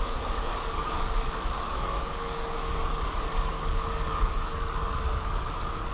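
Kubota M6040SU tractor's diesel engine running steadily under load, driving a rear rotavator that churns through wet paddy-field mud: a steady drone over a deep rumble.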